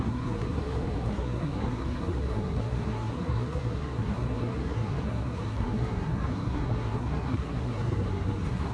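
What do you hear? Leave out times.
Steady traffic noise from cars on a busy multi-lane city street, an even rumble with no single vehicle standing out.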